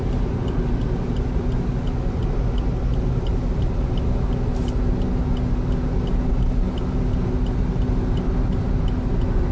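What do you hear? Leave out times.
Steady engine and road hum inside a moving car's cabin, with a small dashboard clock ticking evenly over it.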